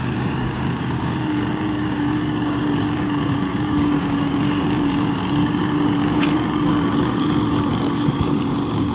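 Steady hum of a running motor at one constant pitch, with a few faint clicks over it. The hum drops away just before the end.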